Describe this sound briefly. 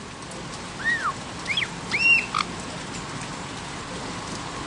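Black-headed caique chattering in scattered bursts: short arched chirps and whistles, a couple of sharp squawks, and quick runs of clicking notes.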